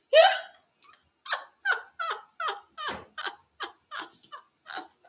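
A woman laughing hard: a loud whoop about half a second in, then a run of short laughs, about three a second, trailing off.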